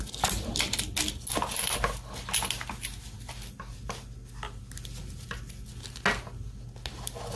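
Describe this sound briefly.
Close handling noise as hands dress an action figure in a felt jacket and thread its cord lace: irregular fabric rustles with small taps and clicks, over a faint steady low hum.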